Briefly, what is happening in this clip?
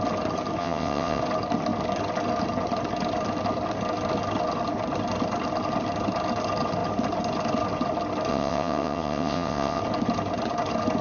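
Bakery mixer running at a constant speed, its beater whipping buttercream icing in a steel bowl: an even motor hum with a steady whine.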